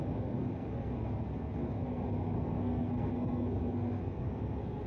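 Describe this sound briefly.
Truck engine running and tyre and road noise heard from inside the cab while cruising on a highway, a steady low drone with engine tones that shift slightly now and then.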